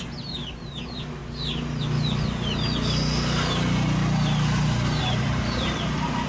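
Chicks peeping: quick high downward-sliding peeps, several a second. Beneath them a low steady drone swells in about one and a half seconds in.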